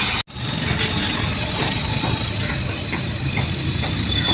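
Oxy-acetylene gas welding torch flame burning with a steady hiss as it welds a leak in a steel diesel tank with filler rod. The sound breaks off for an instant about half a second in, then the hiss carries on with a few faint pops or clicks.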